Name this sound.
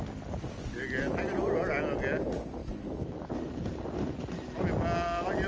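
surf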